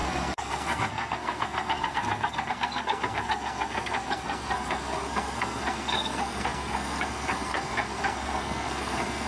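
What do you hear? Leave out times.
Shantui DH17C2 bulldozer's diesel engine running steadily under work with a dense, rapid rattle.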